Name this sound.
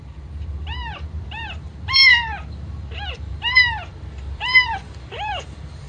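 kitten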